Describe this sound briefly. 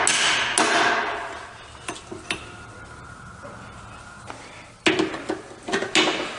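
Hammer striking a steel driveshaft yoke held in a bench vise to knock out the U-joint bearing caps.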